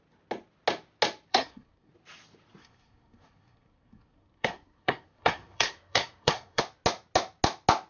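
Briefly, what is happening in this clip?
Hammer blows on a small wooden speaker box: a couple of light taps.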